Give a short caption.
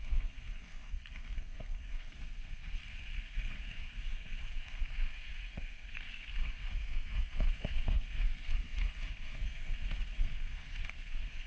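Mountain bike riding over a dirt and gravel trail: steady tyre noise with scattered knocks and rattles from bumps, and wind rumbling on the camera microphone.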